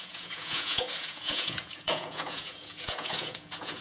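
Dry leaves and grass debris being scraped and scooped by hand off a ride-on mower's cutting deck around the belt pulley: a crackly rustling broken by many small clicks and knocks against the deck.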